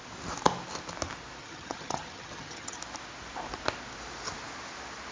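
A knife working at a taped cardboard shipping box: a handful of light taps and scrapes spread over a few seconds.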